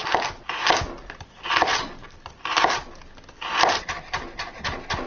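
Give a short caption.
Chef's knife cutting on a wooden cutting board. First come slow, separate slicing strokes through carrot.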